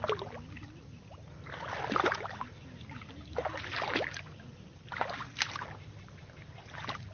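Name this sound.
wading footsteps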